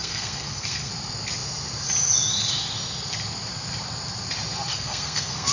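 Steady high-pitched drone of forest insects, with a few brief clicks and short whistled calls, one about two seconds in and a lower one near the end.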